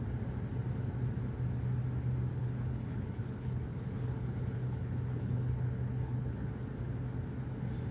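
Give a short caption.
Steady low mechanical hum with a strong low tone, unchanging throughout.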